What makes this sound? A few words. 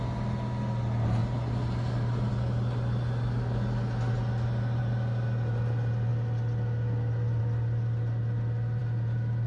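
bulldozer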